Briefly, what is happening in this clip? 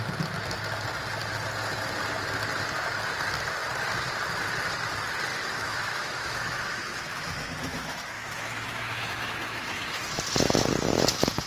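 HO scale model train running on the track of an old Atlas layout: a steady rolling rattle of wheels on rail.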